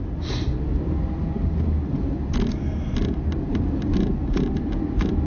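Car driving, heard from inside the cabin: a steady low engine and road rumble, with a few short knocks and clicks over the middle of the stretch.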